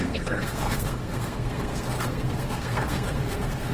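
A pen scratching across a paper form as a signature is written, in a run of short strokes over a low, steady room hum.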